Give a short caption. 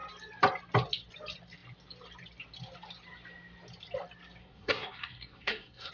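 Hand-washing in a stainless steel sink: water dripping and splashing.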